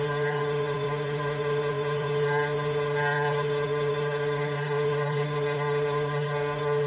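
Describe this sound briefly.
Sound installation's loud, steady drone of many held tones over a strong low hum, unchanging in pitch.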